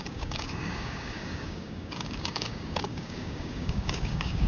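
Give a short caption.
Filleting knife cutting through a pink snapper's rib bones, clicking and crackling in several short runs.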